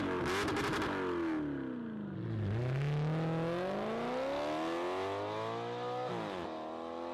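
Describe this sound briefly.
Maserati GranTurismo V8 through a valved catback and catless downpipes.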